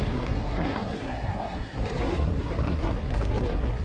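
Mountain bike riding fast down a rough enduro trail: wind buffets the microphone over a dense rumble and frequent short knocks and rattles from the bike and its tyres on roots and dirt.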